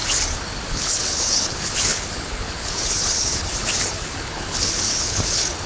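Fly line swishing during false casts: a series of soft hisses, about one a second.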